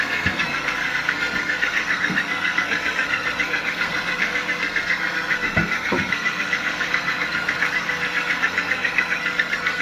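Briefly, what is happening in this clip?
Homemade band sawmill at work on a teak log: first a wavering, hissing rasp as the blade runs through the wood.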